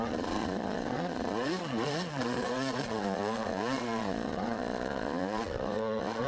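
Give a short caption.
Yamaha YZ125 two-stroke single-cylinder dirt bike engine being ridden hard, revving up and down constantly.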